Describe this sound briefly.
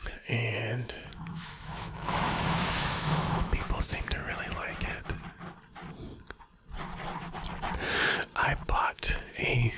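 Close-miked ASMR triggers on a foam-covered microphone.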